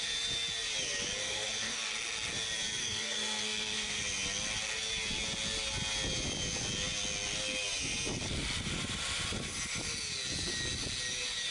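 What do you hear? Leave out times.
HL Premier DG 850 4-inch angle grinder with a cut-off disc cutting through a 25 mm solid steel bar: a steady high whine over a harsh grinding noise, the pitch wavering as the disc loads in the cut.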